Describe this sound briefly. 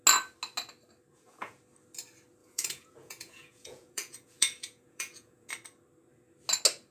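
A metal spoon clinking and tapping against a glass bowl and small dishes as spices and pastes are spooned in, in a long irregular series of sharp clinks.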